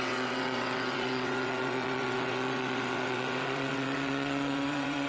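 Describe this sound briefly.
Portable fire pump's engine revving up to full throttle.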